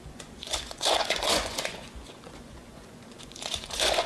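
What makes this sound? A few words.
card pack wrapper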